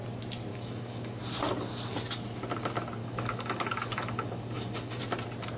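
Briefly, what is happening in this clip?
Epoxy resin being stirred with a stir stick in a plastic cup: rapid, irregular scraping and tapping against the cup walls.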